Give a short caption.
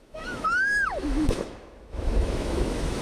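Fireworks going off close by: sharp bangs.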